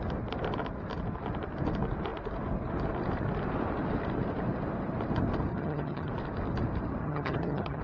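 Wind buffeting the microphone of a moving bicycle's camera, over a steady low rumble of tyres on pavement, with many small clicks and rattles scattered throughout.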